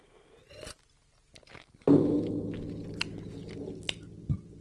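Soda bottle set down on the desk with a knock about two seconds in, followed by a low ringing that slowly fades away; a few small mouth clicks and swallowing sounds around it.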